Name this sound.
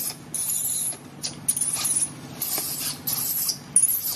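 baby monkey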